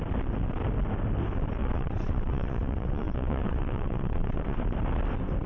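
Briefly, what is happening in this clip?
Steady, loud wind rush over the microphone of a camera on a moving Honda scooter at about 56 to 68 km/h, with road and engine noise underneath.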